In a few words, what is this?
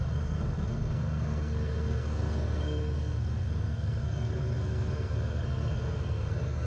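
electric aircraft motor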